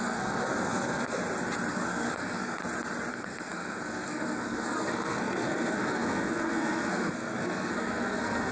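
Caterpillar forklift's engine running steadily while the driver works the controls to lift a stack of wooden pallets, with a few light knocks about one and a half to three and a half seconds in.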